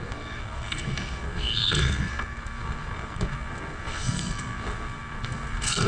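Rabbits scrabbling and feeding in a wooden hutch: faint scattered clicks and scratches of claws and nibbling over a steady low background noise.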